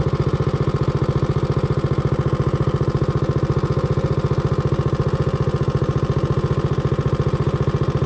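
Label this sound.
mini bike engine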